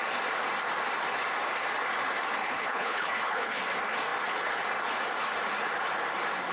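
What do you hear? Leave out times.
Large audience applauding steadily.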